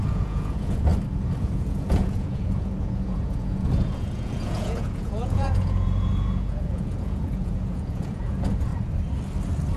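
Auto-rickshaw's small engine running steadily with road noise, heard from inside the open-sided cab. There are two sharp knocks, about a second and a half and two seconds in.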